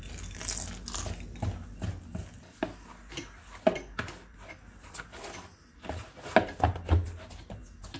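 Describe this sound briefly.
Hands kneading flour, milk and water into paratha dough in a bowl.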